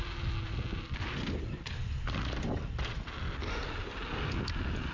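Mountain bike being ridden fast over rough ground: steady tyre rumble and rattle, with wind buffeting the action camera's microphone, and a few sharp ticks near the end.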